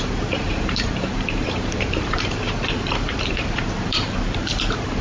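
A person chewing a mouthful of mac and cheese close to the microphone: soft, wet mouth clicks, with a sharper click at the start and another about four seconds in.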